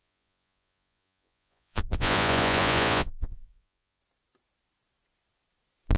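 Dead silence broken by a loud burst of static hiss, about a second long, that cuts in and out abruptly; a sharp click near the end.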